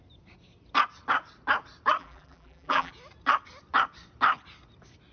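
A small Maltese dog barking in two quick runs of four short, sharp barks, with a faint one near the end.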